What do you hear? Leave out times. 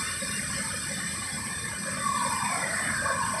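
Steady loud industrial rumble as a crane-held ladle pours molten iron into a steelmaking converter.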